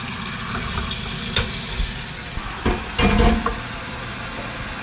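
Kitchen clatter: a steady hiss, a sharp click about one and a half seconds in, then a few clicks and knocks around three seconds ending in a dull thump, the loudest sound.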